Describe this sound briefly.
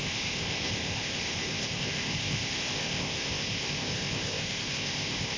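Helicopter engine and rotor noise heard from inside the cabin in flight: a loud, steady hum that holds the same level throughout.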